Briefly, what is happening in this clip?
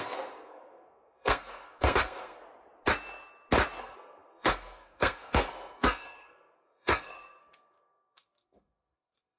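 Ruger LCR .22 LR revolver firing Winchester white box rounds, each shot a sharp crack.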